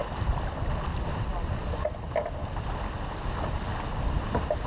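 Wind buffeting the microphone and water rushing along the hull of a sailboat heeled under sail, with a few short sharp clicks, the loudest two about two seconds in.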